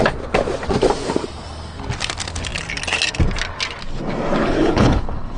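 Handling noise of someone moving about in a van: rustling with irregular knocks and clatters, the loudest around the middle and near the end.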